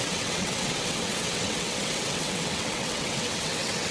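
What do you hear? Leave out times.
Shallow stream water rushing over flat rock slabs and small rocky cascades, a steady splashing rush.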